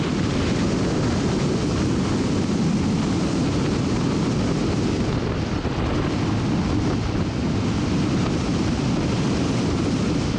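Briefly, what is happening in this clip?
Motorcycle on the move: engine running under a loud, steady rumble of wind on the microphone.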